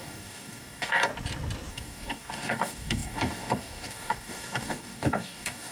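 Irregular metal clicks and clinks of a socket and wrench being worked onto the steering rack's mounting bolts, a dozen or so sharp clicks starting about a second in.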